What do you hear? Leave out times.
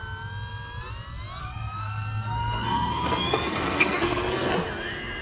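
Electric brushless motor and propeller of an E-flite Air Tractor 1.5m RC plane throttling up for takeoff.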